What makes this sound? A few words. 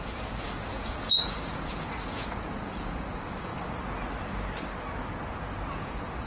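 bird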